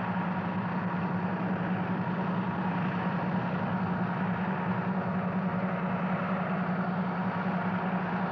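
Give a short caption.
Diesel generator running steadily: a loud, even engine drone with a strong low hum.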